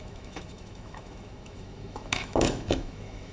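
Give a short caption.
Small scattered clicks and taps from handling a Mercedes R107 speedometer and putting its casing screws back in.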